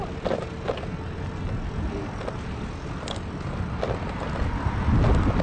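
Road traffic noise, with a low rumble that grows louder over the last second or so and scattered light clicks.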